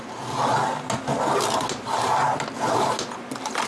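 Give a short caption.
Fiskars paper trimmer cutting a thin plastic cutting-mat sheet: a few sharp clicks.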